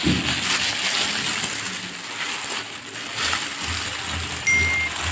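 Thin plastic bag crinkling and rustling as it is handled and pulled off the bowl. A short high beep sounds about four and a half seconds in.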